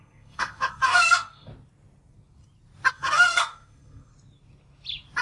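Domestic hen cackling: a couple of short clucks run into a longer drawn-out call, three times over.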